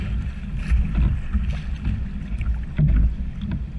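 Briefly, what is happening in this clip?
Water lapping and slapping against a kayak's hull as it rides the waves sent out by a calving glacier, with irregular low thumps.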